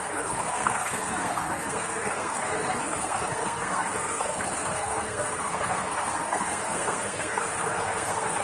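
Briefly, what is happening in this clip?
Small rocky stream splashing and gurgling over low cascades into shallow pools, a steady, unbroken rush of water.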